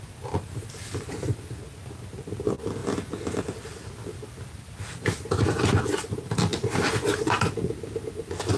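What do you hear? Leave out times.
Lino-cutter gouge carving a rubber stamp.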